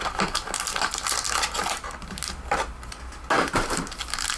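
A cardboard trading-card box being torn open by hand, with the wrapper around the cards crinkling: scattered rustles and short rips, the sharpest about three and a half seconds in.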